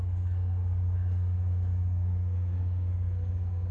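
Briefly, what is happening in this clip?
Diesel locomotive of a commuter train, an MBTA HSP46, moving slowly through a switch yard: a steady, loud low engine drone that holds even throughout.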